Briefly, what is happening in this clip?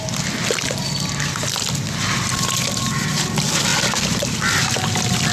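Crunchy charcoal cement chunks crumbled between bare hands: a run of gritty crunches and sharp crackles, with crumbs and grit splashing into a bucket of water.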